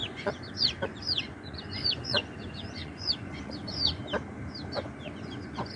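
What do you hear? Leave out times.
Chicks peeping over and over in short, high, downward-sliding cheeps while foraging.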